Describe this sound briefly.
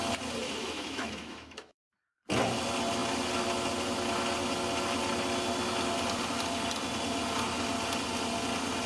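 Small metal lathe running steadily with its motor and gear whine while a tailstock-held drill bit bores into a spinning steel blank.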